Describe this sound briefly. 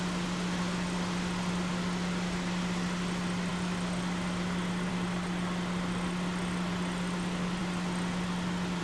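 Strong gusty wind rushing, with a steady low hum underneath.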